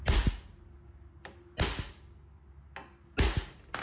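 Hammer striking a pickle fork wedged into a worn golf-cart tie rod end ball joint: three sharp metal whacks about a second and a half apart, each with a short ring, driving the tapered stud out of the spindle.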